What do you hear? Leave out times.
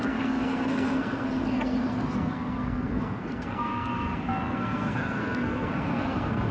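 Road traffic passing.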